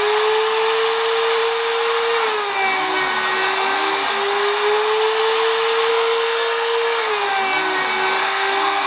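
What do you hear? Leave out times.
Porter-Cable router motor on a CNC router starting up.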